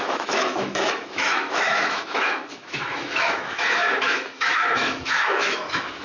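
Repeated rough scraping strokes, about two a second, of a hand tool rubbing over a cement surface in red oxide floor finishing work.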